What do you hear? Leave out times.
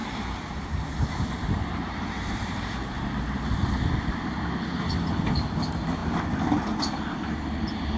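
Diesel engines of a Komatsu D65PX crawler dozer and articulated dump trucks working on an earthmoving site, heard as a steady rumble.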